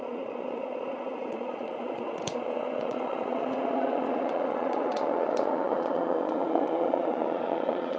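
Model railway sound decoder playing the drive sound of a Class 419 motor luggage van through the model's small speaker: electric traction motors humming and whining as the model runs past, growing louder and then easing off. A few sharp clicks, the loudest about two seconds in.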